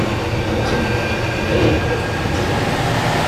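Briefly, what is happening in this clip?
Electric commuter train running, heard from inside its front cab: steady wheel-and-rail noise with scattered clicks over rail joints.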